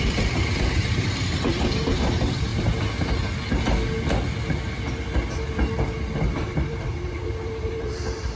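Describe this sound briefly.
Hakone Tozan Railway 2000-series electric train pulling out of a station.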